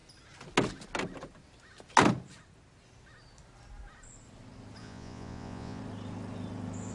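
Vintage sedan's door handled and then slammed shut about two seconds in, the slam being the loudest sound, followed by the car's engine running with a low steady hum that swells from about four seconds in.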